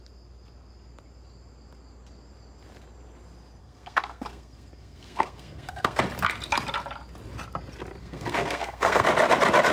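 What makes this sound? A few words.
plastic bottle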